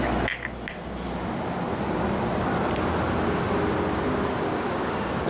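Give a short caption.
Water poured from a plastic bottle into a small plastic measuring cup.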